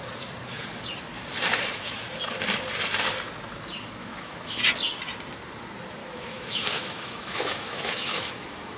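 Hens foraging close by: short rustling bursts from scratching and pecking in grass and soil, several times, with a few faint, short high chirps.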